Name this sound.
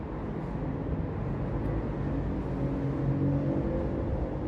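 engine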